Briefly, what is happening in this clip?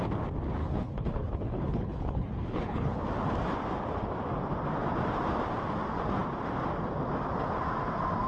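Wind buffeting the camera's microphone.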